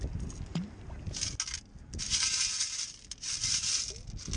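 Small rocks and pebbles clicking and grating against a perforated metal sand scoop as they are stirred and pushed about by hand, in several short bursts, with water dripping off them.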